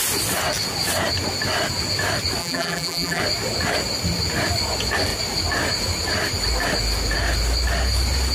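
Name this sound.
insects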